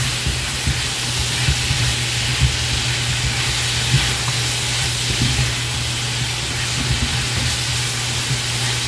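Sliced smoked turkey sausage sizzling in a skillet as it sautés: a steady frying hiss with a few light clicks. The sizzle is the moisture and juices cooking out of the sausage.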